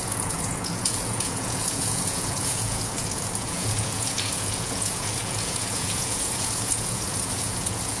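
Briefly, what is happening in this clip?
Eggplant omelettes frying in shallow oil in a pan, a steady sizzle with fine crackling.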